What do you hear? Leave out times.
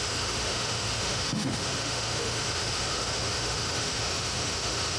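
Packaging line of a cartoner and a case erector and sealer running steadily, with a constant hum and hiss.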